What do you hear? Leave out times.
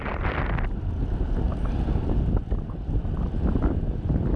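Wind rushing over the microphone of a bike-mounted camera on a fast road-bike descent, a loud, steady buffeting.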